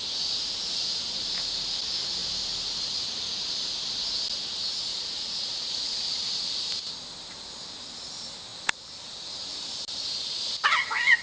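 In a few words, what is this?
insects, cat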